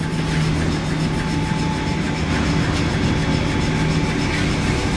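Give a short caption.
Tissue paper rewinding production line running.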